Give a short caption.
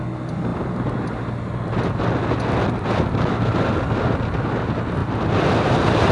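Wind rushing over the microphone of a camera on a moving vehicle in road traffic, growing steadily louder as it gathers speed.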